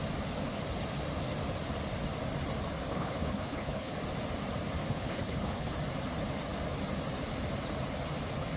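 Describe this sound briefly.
Small waterfall pouring over a ledge into a pool: a steady, even rush of falling water.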